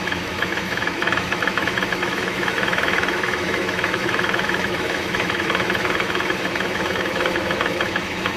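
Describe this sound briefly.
Atlas metal lathe running while a turning tool cuts a spinning metal workpiece: a steady machine hum with fast, uneven ticking through the cut.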